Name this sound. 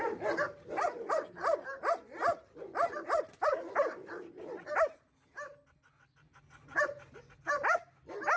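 dog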